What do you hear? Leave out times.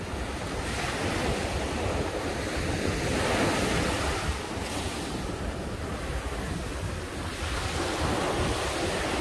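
Small sea waves breaking and washing up a sandy beach.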